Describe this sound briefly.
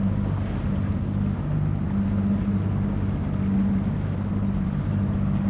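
Tohatsu outboard motor running under way at a steady cruising pace, its drone shifting slightly in pitch now and then, over water and wind noise.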